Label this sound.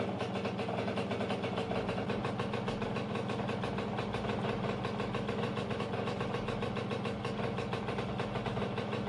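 motorcycle engine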